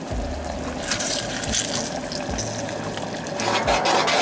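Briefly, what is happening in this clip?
Juice of a fresh orange being squeezed by hand, trickling and dripping into a saucepan of sauce ingredients, with the rub of the fruit's peel.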